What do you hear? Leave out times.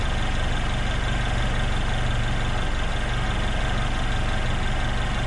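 Car engine idling steadily with the hood open, running after being started for a battery cranking test.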